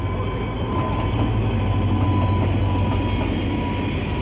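Pakistan Railways HGMU-30 diesel-electric locomotive and its passenger coaches passing alongside the platform as the train departs. The engine hums deep and steady under a loud rolling rumble of wheels on rail, with a thin high whine coming in about a second in and fading out near the end.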